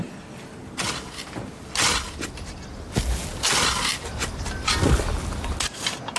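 A metal spade digging into loose soil: several separate scraping, crunching thrusts of the blade. A run of sharp ticks and a low held note come in near the end.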